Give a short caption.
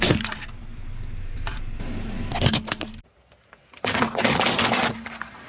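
A car tyre slowly rolling over and crushing small objects, with sharp cracks and crunches over the car's low engine hum.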